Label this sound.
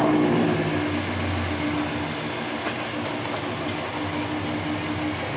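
car engine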